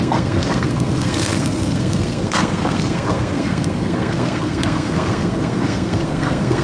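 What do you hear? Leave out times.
Steady low drone of an engine, with light crackles and a few sharp clicks from a wood campfire.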